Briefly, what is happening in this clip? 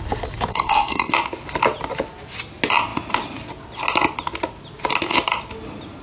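Irregular light clicks, knocks and rubbing of hands handling a plastic fan motor housing as a speed controller module is pushed into its mounting hole.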